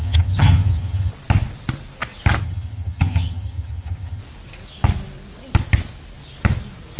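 A football being kicked and bounced: about a dozen sharp thumps at uneven intervals, some coming in quick pairs.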